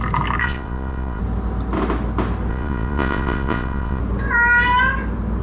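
A house cat meows once, a short high call about four seconds in, lasting under a second. Before it there are a few faint knocks of a canning jar and funnel being handled.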